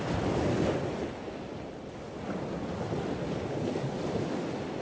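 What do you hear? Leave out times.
Sea surf, waves breaking and washing in with wind, swelling and ebbing.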